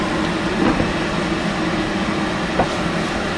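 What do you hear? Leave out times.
Braised eel pieces simmering and bubbling in sauce in a wok, under a steady motor-like hum, with a few short knocks from a spatula stirring against the wok.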